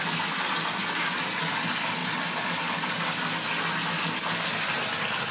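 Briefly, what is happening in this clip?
Bath tap running into a bathtub already holding water: a steady, even rush of water.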